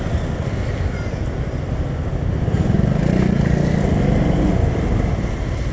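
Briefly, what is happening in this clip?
Motorcycle engine running at low speed while riding past a queue of stopped trucks. A few brief low engine tones from the trucks come through along the way.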